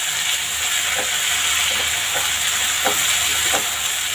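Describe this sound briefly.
Boiled black chickpeas (kala chana) with fried onions sizzling in hot oil in a kadhai while a spatula stirs them.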